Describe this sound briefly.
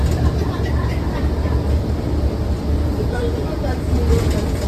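Cabin sound of a New Flyer XDE40 hybrid diesel-electric bus pulling away from a stop and driving on: a steady low drone from the drivetrain and road.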